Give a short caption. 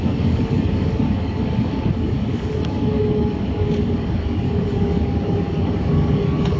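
Airbus A320 cabin noise during the descent to land: a steady, loud rush of airflow and jet engine noise.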